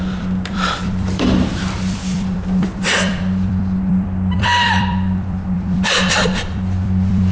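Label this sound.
woman crying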